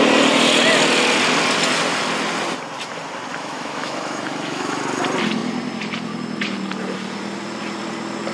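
Steady engine noise of a motor vehicle running, mixed with indistinct voices. The sound drops abruptly about two and a half seconds in and carries on quieter, with a few sharp clicks.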